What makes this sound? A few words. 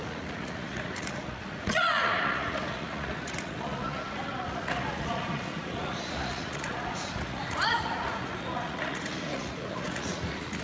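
kiai shout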